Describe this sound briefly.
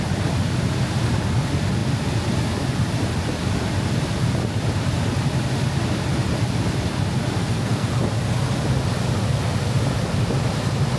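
Fast craft's engines running steadily, a low drone with a thin whine.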